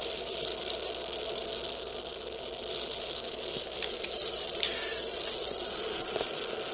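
Shortwave receiver static: a steady hiss from an RTL-SDR receiver demodulating upper sideband on the 20-metre amateur band. It starts suddenly as the mode switches to USB. No station comes through, only band noise, with a few faint clicks.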